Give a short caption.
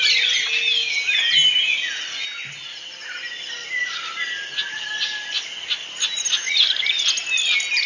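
Birds singing: many quick chirps and whistled sweeps in busy bouts with short lulls, over a steady high-pitched drone.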